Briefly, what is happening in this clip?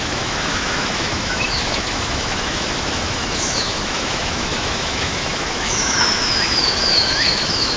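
Waterfall rushing steadily, with small birds calling over it.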